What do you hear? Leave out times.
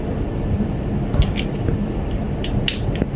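Scattered small clicks and taps as a panoramic lever clamp is worked and quick release plates are picked up and set down on a table, over a steady background hiss.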